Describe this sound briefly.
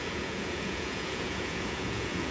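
Freight train of open box wagons running through the station at speed: a steady loud rumble with the clatter of wagon wheels over the rails.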